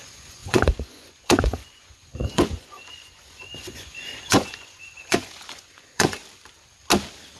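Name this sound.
machete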